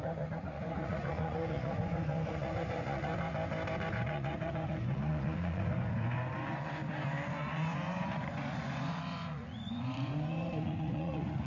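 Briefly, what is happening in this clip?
A car engine is revved hard over and over in the mud.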